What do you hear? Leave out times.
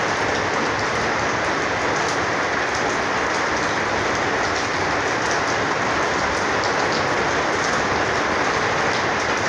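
Heavy rain falling steadily on a corrugated sheet roof, with fine drop ticks throughout.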